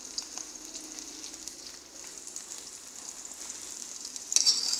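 Onions, garlic and peppers sizzling faintly in hot oil in a wok, with small crackles; the sizzle gets sharply louder about four and a half seconds in.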